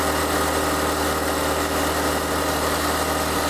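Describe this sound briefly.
Honda Cross Cub CC110's small single-cylinder four-stroke engine running steadily under way, as heard by the rider, over a haze of wind and road noise.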